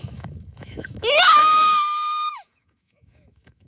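A child's high-pitched scream, held steady for about a second and a half, rising at its start and dropping at its end before cutting off. A low rumble comes before it.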